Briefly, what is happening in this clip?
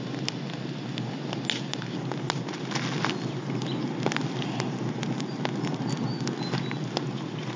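Open wood fire crackling steadily.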